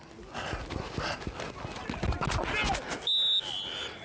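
American football practice play: a run of thuds from pads and helmets colliding, with players shouting, then a referee's whistle blown once, loud and steady for about half a second, a little after three seconds in.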